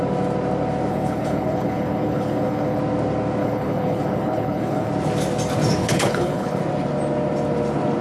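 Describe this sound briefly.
Transit bus engine and drivetrain heard from inside the cabin on the move.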